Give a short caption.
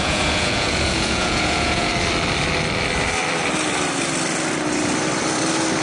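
Boeing 737-800's CFM56-7B turbofan engines at takeoff power: a steady jet roar with a whine in it, the pitch sliding slightly and the sound slowly fading as the airliner rolls away down the runway and climbs out.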